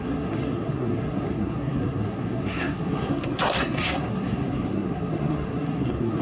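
Steady low hum of a boat motor over water noise, with one short, sharp noise about three and a half seconds in.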